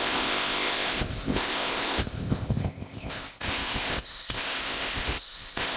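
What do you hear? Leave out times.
Cordless angle grinder cutting into a steel circular saw blade: a loud hissing grind over a high motor whine.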